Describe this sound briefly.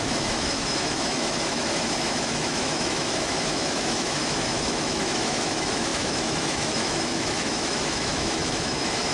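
Navy jet engines running on a carrier flight deck: a loud, even noise that holds steady, with a high steady whine over it.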